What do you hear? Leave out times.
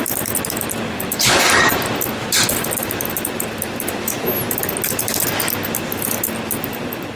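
Typing on a computer keyboard.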